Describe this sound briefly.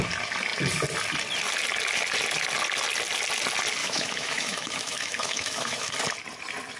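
Whole fish frying in hot oil in an iron kadai, a steady hissing sizzle that is loudest as the fish go in and eases off later.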